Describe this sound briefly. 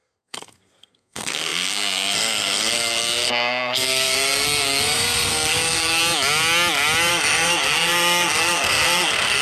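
Frog 249BB 2.49 cc model diesel engine being hand-flicked by its 9x4 nylon propeller: a few sharp clicks.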